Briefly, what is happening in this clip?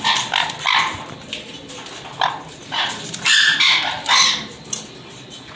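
Sun conures giving short squawking calls in irregular bursts.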